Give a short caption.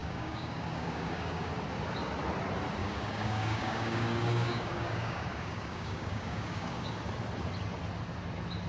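City street traffic noise: a steady wash of passing cars and engines.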